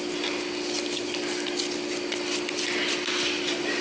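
Hands squeezing and patting soft arepa dough into a ball, giving small sticky pats and clicks, with one sharper click a little past three seconds in. A steady hum runs underneath.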